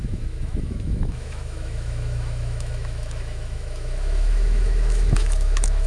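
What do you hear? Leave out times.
Car engine running at low speed as the car creeps forward over asphalt, with a steady low hum.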